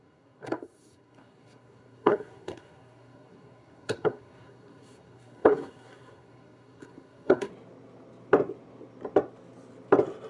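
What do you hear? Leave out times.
Arbor press with a fret caul seating fret wire into a guitar fingerboard.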